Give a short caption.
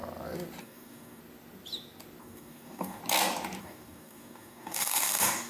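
Setting levers on a 1920s Rapid pinwheel calculator being moved by finger through their notches.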